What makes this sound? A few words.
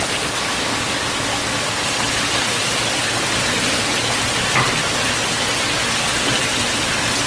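running water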